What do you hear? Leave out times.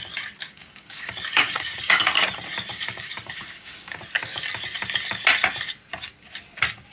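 Small wire whisk beating an egg-and-spice marinade in a ceramic bowl: a fast, uneven run of clicks and scrapes as the wires strike the bowl, with a few sharper knocks.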